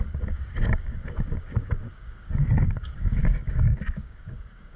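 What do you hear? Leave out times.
Catamaran under way through open water, heard from a camera on its bow crossbeam: a steady low rumble.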